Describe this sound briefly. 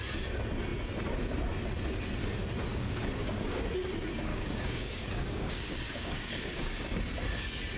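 Freight cars rolling past close by: steady rumble of steel wheels on rail, with clicks from the rail joints. High-pitched wheel squeal comes and goes as the cars take the curve.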